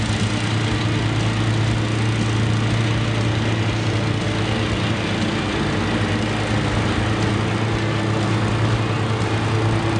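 Two commercial stand-on lawn mowers, a Wright ZK and a Ferris Z3X, running at top speed with their blades cutting field grass: a steady engine drone with a strong low hum that holds throughout.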